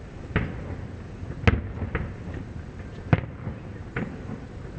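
Aerial firework shells bursting at a distance, about five sharp bangs at uneven intervals, each trailing off in a short echo.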